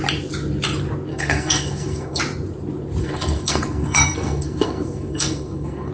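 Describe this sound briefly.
Metal fork clinking and scraping against a glass bowl in irregular strikes as food is scooped up.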